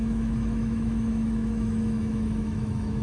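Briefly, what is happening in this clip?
Cabin noise of a Boeing 717-200 on approach, heard from a seat beside its rear-mounted Rolls-Royce BR715 turbofan engines: a loud, steady drone with a low hum over a deep rumble.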